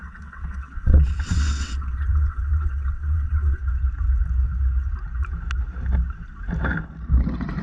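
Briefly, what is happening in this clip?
Scuba diver breathing underwater through a regulator.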